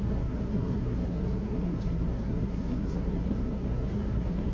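Mercedes-Benz Citaro articulated diesel bus driving, heard from inside the passenger cabin: a steady low engine and road rumble.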